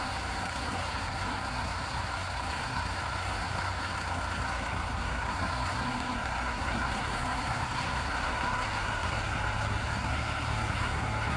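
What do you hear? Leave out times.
Rock-crawling vehicle's engine idling steadily.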